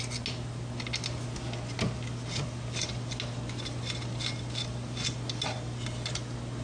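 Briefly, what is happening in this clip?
Light metallic clicks and ticks of a screwdriver working small screws out of the Ultimaker 2+ print head's metal fan shroud.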